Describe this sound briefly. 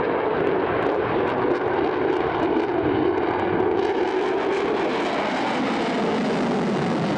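Lockheed Martin F-22 Raptor's twin Pratt & Whitney F119 afterburning turbofan engines, a loud, steady jet noise as the fighter flies past and manoeuvres.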